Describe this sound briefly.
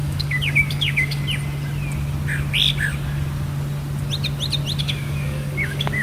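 Wild birds chirping and calling, in short scattered chirps and quick sweeps, over a faint steady low hum.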